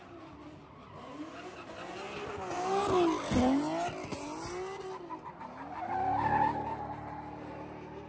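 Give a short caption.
Cars doing donuts in turn: engines revving up and down over and over while the rear tyres squeal and skid.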